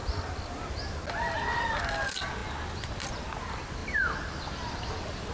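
Birds calling in the background. A short sharp click comes about two seconds in and a fainter one a second later, as a small fish is cut on a bonti, a curved blade fixed on a wooden base.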